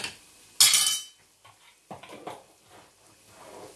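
Wooden spatula stirring aubergine curry in a non-stick wok, with short uneven scrapes against the pan, and a sharp metal clink about a second in.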